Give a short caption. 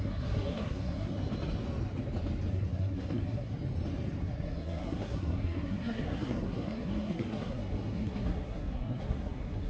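Double-stack container train's well cars rolling past: a steady low rumble of steel wheels on rail, with a faint steady whine and occasional clicks.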